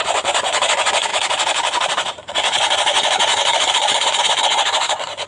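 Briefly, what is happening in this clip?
Scouring sponge scrubbed fast back and forth over the rusty steel body of an antique stove to take off the rust: a rapid, scratchy rubbing in long stretches broken by short pauses.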